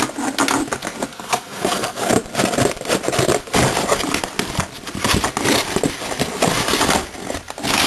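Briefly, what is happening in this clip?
Cardboard and plastic packaging being handled and opened close to the microphone.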